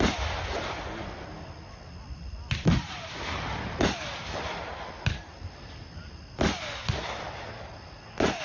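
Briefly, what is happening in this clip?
Aerial fireworks shells bursting one after another, about twenty sharp bangs at irregular intervals, with crackling and hiss from the stars between them.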